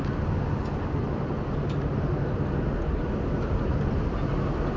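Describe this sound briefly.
City street ambience.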